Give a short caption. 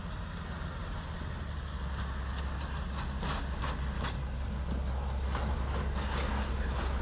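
Heritage diesel locomotive and train passing.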